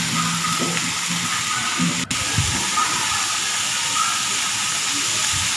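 Shredded cabbage and mustard greens sizzling in oil in a metal wok, a steady hiss, with a few soft scrapes of a metal slotted spoon in the first half. The sound cuts out for an instant about halfway through.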